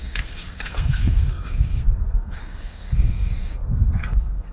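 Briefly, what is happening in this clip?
Aerosol spray-paint can hissing in long bursts with short pauses between them as the nozzle is pressed and released, over a low rumble.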